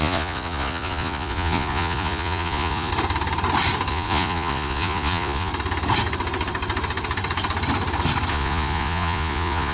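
Diesel engine of a Mahindra Yuvo Tech+ tractor running steadily with a loaded trolley hitched, with a few short sharp clanks between about three and a half and eight and a half seconds in.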